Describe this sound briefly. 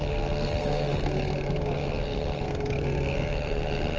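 Vintage Scorpion snowmobile's two-stroke engine running at a steady speed as the sled travels over snow. Its engine note holds an even pitch, and a high whine above it drops out briefly a few times.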